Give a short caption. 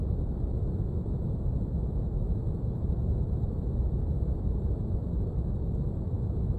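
Steady low rumbling noise, like brown noise, forming a spaceship-cockpit ambience; it does not change at all. Faint steady high tones sit above it.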